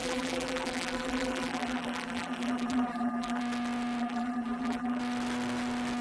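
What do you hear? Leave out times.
Electric motor and propeller of a Tidewater RC seaplane in flight, heard close from a camera on board.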